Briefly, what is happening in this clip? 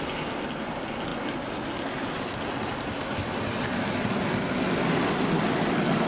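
Model Class 22 diesel locomotive with a short rake of milk tank wagons running along the track: motor hum and wheel-on-rail rumble.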